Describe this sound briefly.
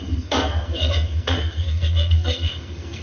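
Metal spatula scraping and knocking against a steel wok while stirring, with a few sharper clanks among lighter scrapes. A steady low hum runs underneath.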